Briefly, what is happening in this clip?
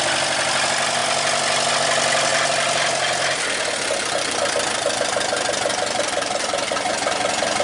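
1949 Ferguson TEA20's four-cylinder petrol engine idling steadily, with a weird noise from the water pump, which needs replacing.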